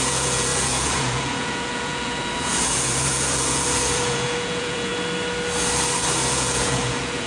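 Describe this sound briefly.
Anayak Performer 2000 CNC bed milling machine running under power as it is worked from its control.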